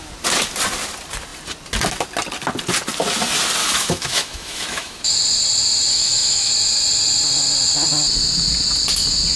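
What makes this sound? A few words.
insects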